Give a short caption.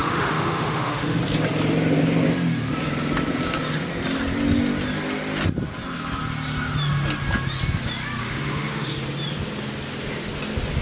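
A motor engine running steadily in the background, its low hum shifting slightly in pitch and level, with a constant high hiss above it.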